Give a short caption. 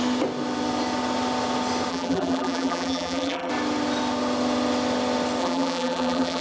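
Factory machinery running with a steady electric hum that fades and returns, over scattered metallic clicks and knocks as steel parts are handled in a jig.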